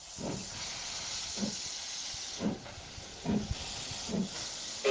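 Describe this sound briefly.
Double-headed steam locomotives, an AC16 and a PB15, pulling away.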